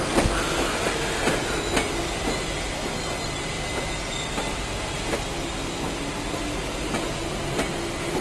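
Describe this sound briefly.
London Underground train running into the station, its wheels clicking and clattering over rail joints and pointwork.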